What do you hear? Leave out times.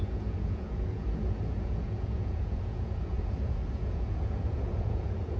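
Steady low drone of a de Havilland Canada Dash 8-100 twin turboprop's engines and propellers inside the cabin.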